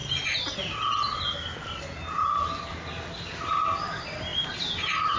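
Birds calling: one bird repeats a short, level note about once every second and a half, while other birds chirp higher up.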